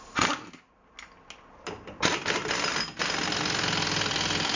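Air wrench running down the castle nut on a VW bus rear axle, a loud fast rattle starting about two seconds in, with a short break near three seconds, then running steadily. A few clinks of the nut and socket come before it.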